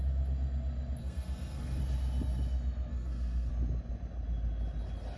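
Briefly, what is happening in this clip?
Nathan Airchime P5 five-chime air horn on a CN SD75I diesel locomotive sounding the grade-crossing signal: long, long, short.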